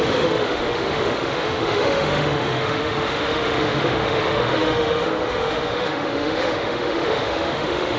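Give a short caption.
A pack of dirt late model race cars running at racing speed, their V8 engines blending into one loud, continuous engine sound that wavers and swells in pitch as cars go by.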